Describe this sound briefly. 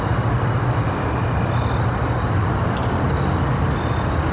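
Insects trilling outdoors: one steady high-pitched note that never breaks, over a low background rumble.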